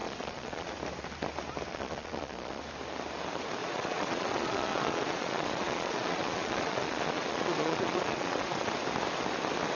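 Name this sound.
rain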